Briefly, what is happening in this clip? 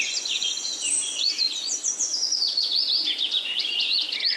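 Birds singing and calling.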